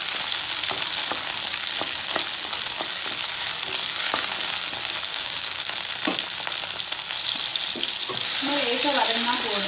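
Small onions, tomato pieces and a green chilli sizzling in hot oil in a non-stick kadai, stirred with a wooden spatula, with occasional light clicks. The sizzle grows louder about eight and a half seconds in.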